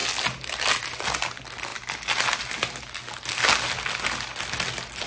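Plastic packaging crinkling in repeated rustles as the bags of diamond-painting drills are unwrapped and handled.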